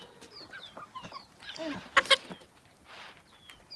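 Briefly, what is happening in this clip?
Domestic chickens calling.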